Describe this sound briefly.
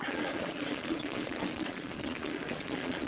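Mountain bike rolling over rough, rocky trail: tyres grinding over rock under a constant rattle of clicks and knocks from the bike.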